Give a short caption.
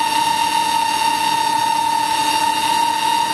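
Motor and propeller of a radio-controlled aircraft, whining loudly at a steady high pitch.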